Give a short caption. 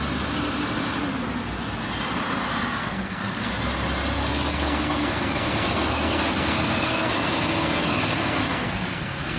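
Autocar Xpeditor front-loader garbage truck's engine running as it pulls away and drives past.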